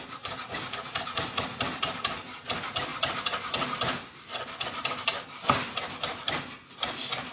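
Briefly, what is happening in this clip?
Kitchen knife rapidly chopping chives on a wooden cutting board.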